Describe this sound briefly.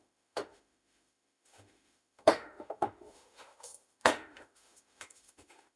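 Plastic tub ring of a Whirlpool/Kenmore top-load washer being pressed down onto the tub by hand, its tabs snapping into place: a series of sharp irregular plastic snaps and knocks, about a dozen.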